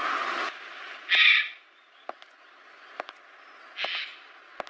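A steady rushing noise cuts off abruptly under half a second in. Then come slow footsteps on stone paving, about one step a second, and a bird gives a short harsh call twice, a few seconds apart.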